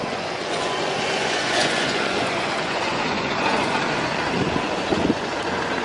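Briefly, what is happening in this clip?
School bus engine running steadily as the bus drives past close by, with tyre and road noise.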